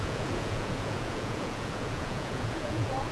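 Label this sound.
ocean surf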